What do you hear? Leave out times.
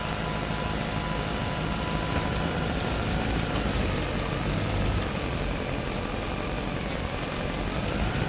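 Asphalt milling machine working.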